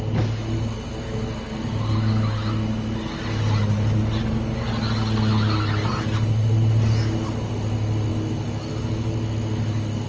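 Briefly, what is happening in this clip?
RC stock buggy running laps on a grass and dirt track.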